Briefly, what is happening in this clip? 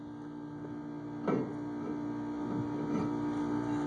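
A loosened cast-iron front brake rotor from a 2005 Nissan Frontier being slid off the hub's wheel studs.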